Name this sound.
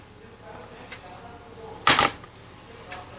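clock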